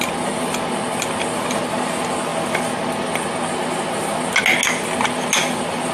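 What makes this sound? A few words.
screwdriver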